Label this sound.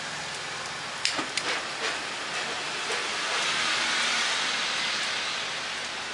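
gas burner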